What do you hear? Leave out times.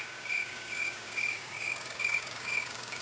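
A small paddy thresher running with a steady hum, its drum threshing straw fed in by hand.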